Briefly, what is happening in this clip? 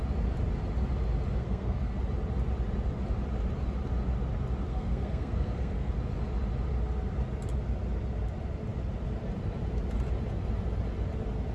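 Semi-truck engine and road noise heard from inside the cab while driving at highway speed.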